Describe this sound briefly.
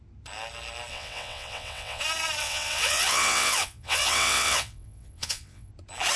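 Wesco 20V cordless brushed 1/2-inch impact wrench free-spinning with no load on its variable-speed trigger. A few light handling clicks and knocks come first.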